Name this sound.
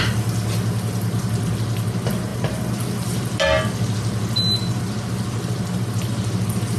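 frying food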